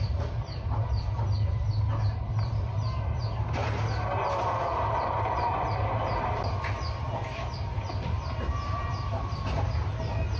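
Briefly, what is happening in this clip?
Badminton doubles rally.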